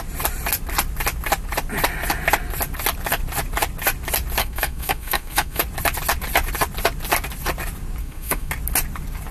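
A tarot deck being shuffled by hand: a fast run of crisp card clicks, about five a second, pausing briefly near the end, then a few more, with one sharp, louder snap.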